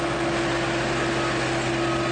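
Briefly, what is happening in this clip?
Diesel engine of a sugarcane grab loader running steadily under load as it swings and lifts cane.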